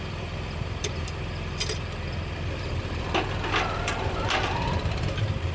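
An engine running steadily in the background, under a few sharp metallic clanks with a brief ringing after them, loudest from about three to four seconds in, as an aluminum ladder is handled.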